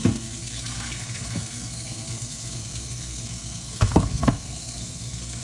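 Kitchen faucet running steadily into a stainless steel sink. A few short knocks come once near the start and in a quick cluster about four seconds in, as the rinsed turkey necks and bowls are handled.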